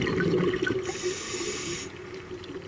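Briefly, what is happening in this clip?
Scuba diver's regulator breathing heard underwater.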